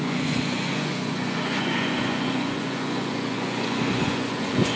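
A steady low mechanical hum, like a distant engine or motor running, under faint background hiss.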